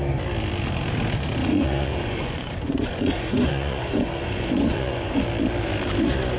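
Husqvarna TE 150 two-stroke dirt-bike engine under way, its pitch rising and falling with the throttle. From about two and a half seconds in it surges in short, repeated bursts of throttle, roughly two a second.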